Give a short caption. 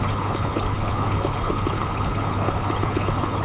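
Miele front-loading washing machine filling for the first rinse: water switches on abruptly and rushes into the drum as a steady hiss, over a low hum, with faint scattered ticks.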